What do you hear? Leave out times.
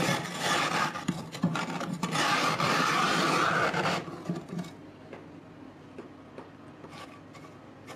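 Freezer frost being bitten and chewed close to a microphone, in many quick crunches.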